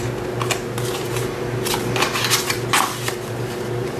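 Small cardstock journaling cards being handled and shuffled through: paper sliding and rustling, with a few light taps and ticks, most of them between two and three seconds in.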